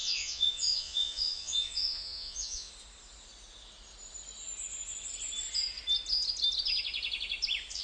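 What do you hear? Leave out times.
Birds chirping and trilling in quick repeated high calls.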